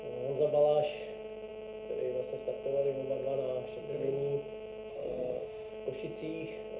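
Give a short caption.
Steady electrical mains hum, with a man talking quietly over it.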